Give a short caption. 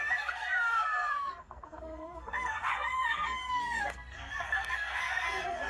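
Gamefowl roosters crowing again and again, several calls overlapping, with hens clucking among them.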